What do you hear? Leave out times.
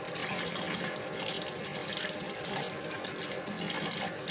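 Tap water running steadily into a stainless-steel sink and splashing as green onions are rinsed under it, with a couple of briefly louder splashes.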